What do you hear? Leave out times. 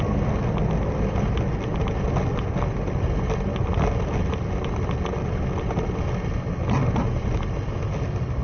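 Steady low rumble of wind and road noise from cycling along a paved path, broken by a few sharp thumps.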